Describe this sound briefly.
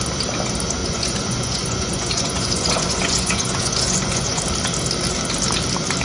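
Halved eggplants frying in hot oil in a pan: a steady crackling sizzle with many small pops.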